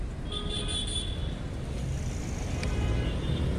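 Road traffic: cars passing close by with a steady low rumble of engines and tyres, and a brief high-pitched tone about half a second in.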